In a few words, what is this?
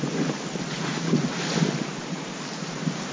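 wind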